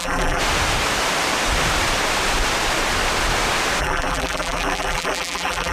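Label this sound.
waterfall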